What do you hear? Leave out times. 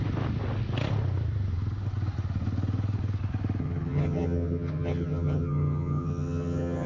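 Honda CG Titan motorcycle's single-cylinder four-stroke engine running while being ridden. The engine note climbs as the bike accelerates through the gears, holds steady while cruising.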